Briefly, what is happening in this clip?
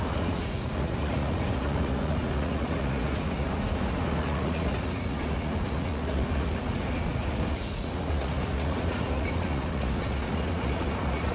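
Freight cars of a mixed manifest train (tank cars, boxcars and covered hoppers) rolling past: a steady rumble of steel wheels on the rails, with a few sharper clicks.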